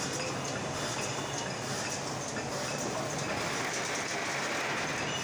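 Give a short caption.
Vodka bottling line machinery running: a rotary capping machine and a bottle conveyor give a steady mechanical hum with scattered light clicks.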